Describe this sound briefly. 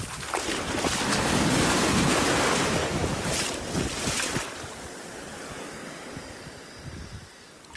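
Shallow surf washing in over sand, with wind buffeting the microphone.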